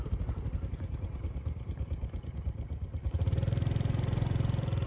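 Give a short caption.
Motorcycle engine running under load as it tows a loaded cart over a soft, muddy grass track.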